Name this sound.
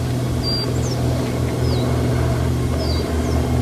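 bird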